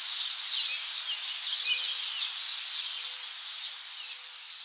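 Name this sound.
birds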